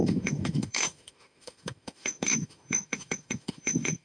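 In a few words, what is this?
metal tapping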